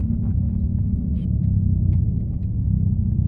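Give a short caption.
Steady low rumble of a vehicle engine running nearby.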